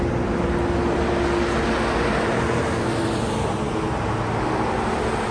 Sound effects > Vehicles
Sun Dec 21 2025 (15)
road, truck, highway